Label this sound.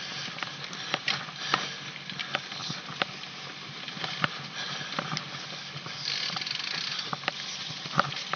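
mountain bike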